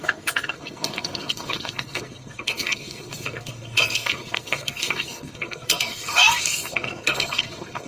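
A metal spoon stirring a thick chickpea curry in an aluminium kadai, scraping and clinking against the pan's side, with a few louder knocks.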